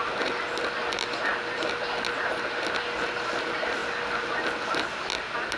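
Steady hum of running machinery with a faint held tone, broken by a few sharp clicks about a second in and near the end.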